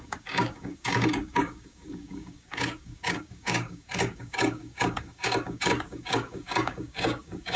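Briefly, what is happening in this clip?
Scissors snipping through fabric.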